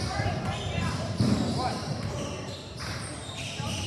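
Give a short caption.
A basketball bouncing on a hardwood gym floor during play, among scattered voices of players and onlookers.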